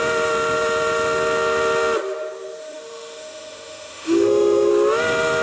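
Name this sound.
steam whistle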